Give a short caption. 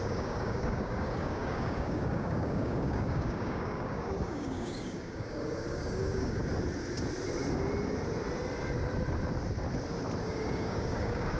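Electric go-kart running at racing speed: its motor whine rises and falls again and again as the kart speeds up and slows, over a dense rumble and rattle of the kart on the track.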